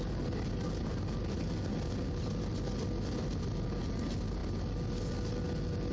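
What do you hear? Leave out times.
Steady cabin noise inside an Airbus A319-111 on its descent: the low rumble of its CFM56 engines and the rush of air, with a faint steady hum over it.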